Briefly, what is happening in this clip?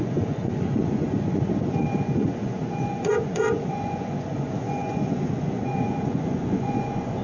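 Steady engine and road noise of a moving car, heard from inside the cabin.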